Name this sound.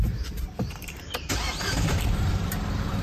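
car engine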